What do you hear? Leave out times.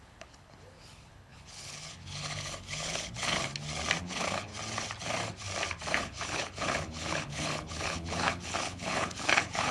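Bow drill friction fire-making.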